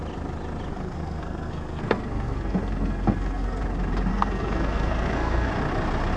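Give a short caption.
Vehicle engine.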